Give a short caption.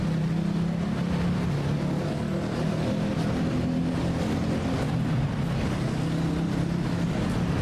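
Steady low rumble of motor traffic, with a wavering engine-like hum.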